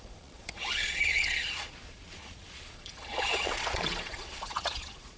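Water splashing as a small hooked largemouth bass thrashes at the surface while it is reeled in. There is a burst of sound about half a second in and more splashes around three and a half seconds in.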